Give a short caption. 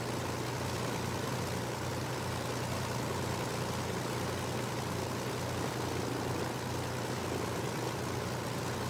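Twin Rolls-Royce Merlin V-12 engines of a de Havilland Mosquito running steadily on the ground, propellers turning, with an even low pulsing and no change in power.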